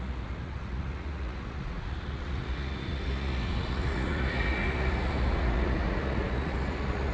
Zhongzheng Rd., Hualien City - Traffic Sound
Standing on the roadside, Traffic Sound
Binaural recordings